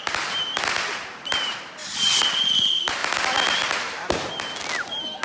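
Fireworks going off in a quick run of sharp bangs and crackles. A short high tone repeats under them every second or so.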